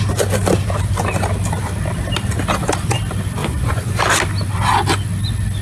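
Cardboard box being opened by hand: tape and flaps torn and the cardboard handled, in a series of short scrapes and rustles, with a louder, slightly longer one about four seconds in as the flaps come open. A steady low hum runs underneath.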